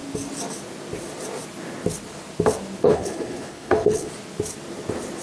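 Marker pen writing digits on a whiteboard: a series of short, quiet strokes and taps of the tip, most of them between about one and a half and four seconds in.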